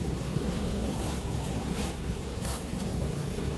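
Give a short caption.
Concrete mixer truck's diesel engine running steadily at idle, with a few short scrapes of rakes and hoes working wet concrete.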